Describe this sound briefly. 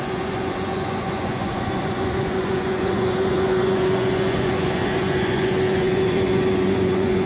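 Steady machine hum with a constant tone over outdoor noise.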